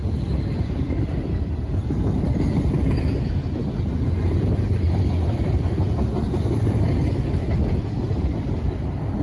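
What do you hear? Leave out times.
Freight cars of a CSX manifest train, mostly autoracks, rolling past close by: a steady, loud rumble with the clickety-clack of wheels over the rail joints.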